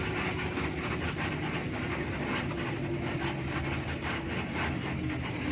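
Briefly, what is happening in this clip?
Hino RK8 R260 coach's diesel engine running with a steady low drone as the bus rolls slowly, heard from inside the cabin, with frequent small rattles and clicks from the body.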